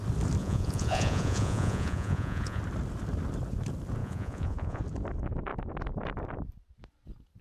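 Wind buffeting the microphone in a loud low rumble. It cuts off abruptly about six and a half seconds in, leaving lighter, intermittent gusts.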